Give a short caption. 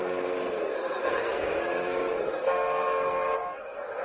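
Large RC model truck running.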